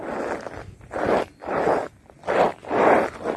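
Footsteps crunching on icy snow at a steady walking pace, about six steps.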